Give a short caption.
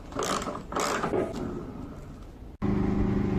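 Three short scraping, handling noises as a greased axle bolt and washer are worked by gloved hands.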